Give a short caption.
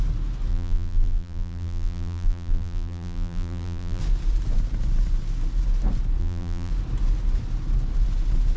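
Cabin noise of an electric car driving in heavy rain: a steady low rumble of tyres on the wet road, with rain on the roof and windshield.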